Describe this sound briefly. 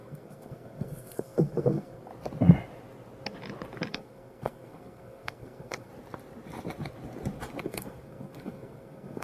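Brown packing tape and a clear plastic wrap being torn and peeled off a small cardboard-wrapped parcel by hand: irregular crackles and sharp snaps.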